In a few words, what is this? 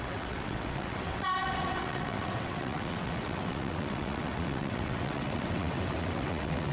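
train horn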